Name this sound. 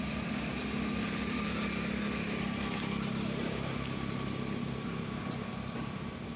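engine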